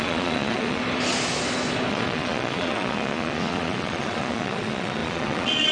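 Busy street traffic with a steady engine hum, a short hiss about a second in and a louder, shrill hiss near the end, from the air brakes of double-decker buses.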